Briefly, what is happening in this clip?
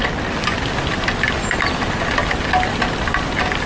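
Light rain falling on a tiled roof: a steady hiss with many scattered sharp drip ticks.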